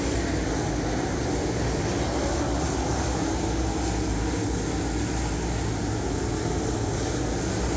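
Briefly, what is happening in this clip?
A pack of dirt late model race cars' V8 engines running hard at racing speed, a loud, steady wall of engine noise with no break.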